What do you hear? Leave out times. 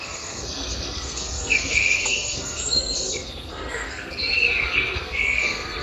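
Many songbirds singing together in a woodland morning chorus.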